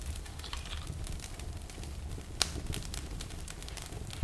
Content warning
Recorded using the Zoom H1N, Record the sound of burning leaves.
No edit.
ambience, ambient, binaural, burning, field-recording, stereo